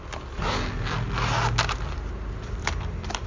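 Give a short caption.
Zippered fabric laptop sleeve being handled and opened.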